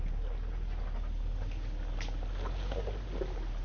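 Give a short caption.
2020 Ford Ranger 4x4 driving over a rough trail: a steady low rumble that swells and dips, with wind buffeting the microphone and a few scattered knocks.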